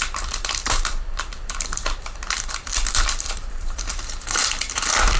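Stack of trading cards handled by hand: cards slid, flicked and tapped against one another and the table in a quick run of clicks and rustles, with louder rustles near the end.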